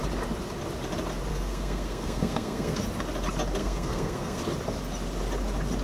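Jeep Wrangler Unlimited Rubicon engine running low and steady as it crawls over a rough, rutted trail, with a few short knocks from the vehicle working over the ground.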